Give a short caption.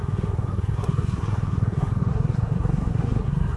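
Bajaj Dominar 250's single-cylinder engine running steadily with an even pulse as the motorcycle is ridden slowly through a water crossing.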